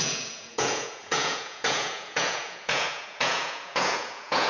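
A hammer striking steadily, eleven sharp blows about half a second apart, each dying away before the next, part of demolition work tearing up old layered floor tile.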